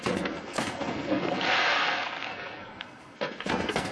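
Aerial firework shells bursting: two sharp bangs just after the start and a quick cluster of bangs near the end, with a hissing rush between them.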